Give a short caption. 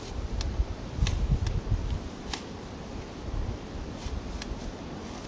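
Horses tugging hay through a small-mesh hay net and chewing it: scattered crisp crunching clicks at irregular intervals, over a low rumble.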